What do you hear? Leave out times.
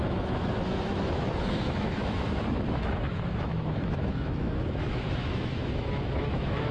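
Four-cylinder Stinger 8 figure-8 race car engine running hard, its pitch rising and falling over and over as the car accelerates and lifts through the turns, with other race cars running close by.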